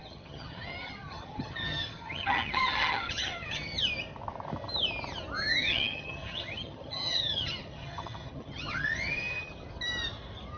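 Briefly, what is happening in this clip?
Several birds calling together: repeated arching whistled notes and quick chirps at several pitches, overlapping one another.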